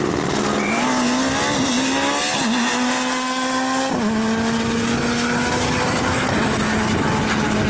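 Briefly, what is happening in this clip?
Skoda Fabia Super 2000 rally car's two-litre four-cylinder engine at full throttle as the car passes at speed.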